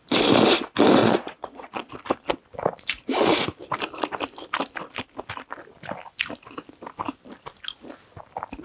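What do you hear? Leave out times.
Close-miked eating of Samyang Carbo Buldak stir-fried instant noodles: several long, loud slurps of the thick, creamy noodles, with wet chewing between them.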